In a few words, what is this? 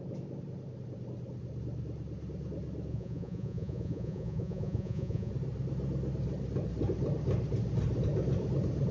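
car engine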